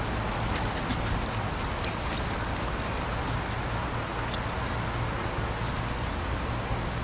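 Two dogs, a beagle puppy and a small black dog, playing on grass: faint scuffling and light clicks over a steady low hum.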